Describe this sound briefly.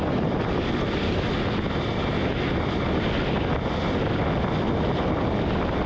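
Water rushing and a rider's body sliding at speed through an enclosed high-speed body slide tube: a loud, steady rushing rumble with no breaks.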